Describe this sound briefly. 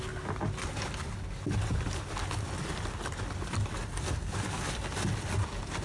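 Four-week-old Labrador retriever puppies shuffling about in a plastic bed: faint scattered rustles and soft clicks.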